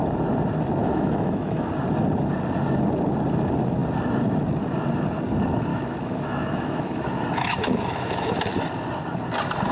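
Dirt bike engine running while the bike is ridden, mixed with a heavy rumble of wind and road noise on the action camera's microphone; the sound shifts about seven and a half seconds in.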